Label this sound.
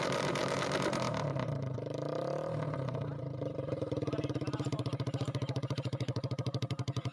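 motorcycle engine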